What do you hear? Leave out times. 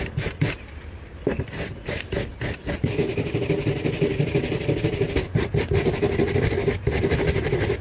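Hand wire brush scrubbing rust off a small steel hatchet head in bursts of quick back-and-forth strokes.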